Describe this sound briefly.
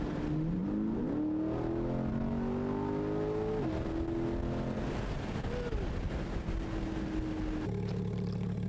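Corvette C8's 6.2-litre V8 breathing through a Paragon Performance track exhaust, accelerating at full throttle. The pitch climbs and drops sharply at each upshift, several times.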